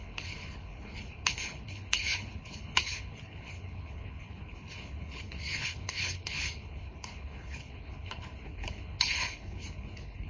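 Oil paint being mixed on a palette: irregular short, quiet scraping and rubbing strokes, the strongest about nine seconds in, as a skin tone is divided and worked with white into a lighter shade.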